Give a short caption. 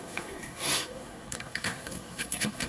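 Small irregular clicks and taps of a precision screwdriver and small metal parts against a smartphone's metal frame as it is handled on the work mat.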